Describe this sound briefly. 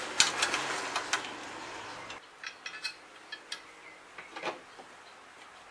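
Scattered metal clicks and clinks of wrenches working the bolts on a steel trike-kit mounting bracket.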